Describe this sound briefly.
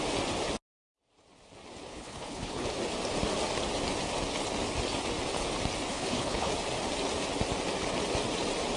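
Steady rain falling, a dense even hiss.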